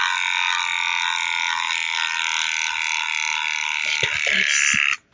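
Electric hair clippers buzzing steadily as they trim a baby monkey's fur, then switched off about five seconds in, with a few light clicks just before they stop.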